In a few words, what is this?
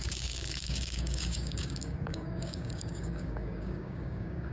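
candy wrapper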